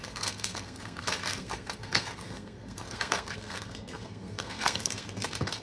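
Small plastic mailer pouch and packaging crinkling and rustling in the hands as it is opened and the item inside is pulled out, in irregular crackles.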